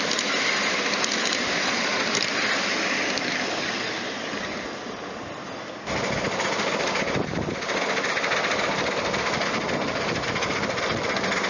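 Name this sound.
miniature train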